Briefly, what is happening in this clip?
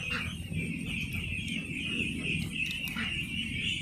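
A flock of young ducklings peeping continuously, a dense chorus of high calls, with a few small clicks over it.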